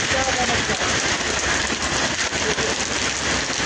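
Heavy rain falling on pavement and a wet road, a steady dense hiss.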